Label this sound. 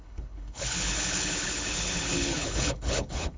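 drill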